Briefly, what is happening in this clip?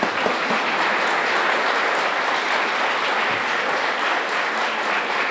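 Crowd applauding.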